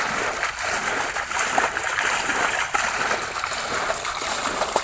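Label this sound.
water splashing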